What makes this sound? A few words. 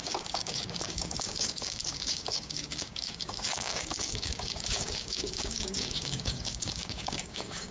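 insects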